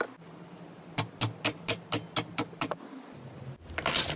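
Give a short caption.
Hands squeezing, stretching and tearing slime: sticky crackles and pops in dense runs with short pauses, the character changing abruptly several times.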